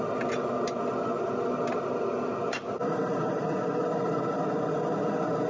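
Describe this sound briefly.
A few light metal clicks from a wrench working the bolts of the lathe's belt tensioner bracket.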